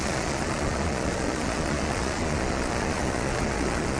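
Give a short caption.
Heavy seas breaking over a bulk carrier's deck and rail, with white water rushing across the deck, heard as a steady roar of surf mixed with wind on the microphone.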